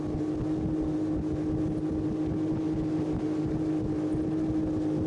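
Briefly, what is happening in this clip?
Suzuki four-stroke outboard motor running at speed, driving an inflatable PVC boat at about 41 km/h, a steady even drone with water and wind noise, growing slightly louder.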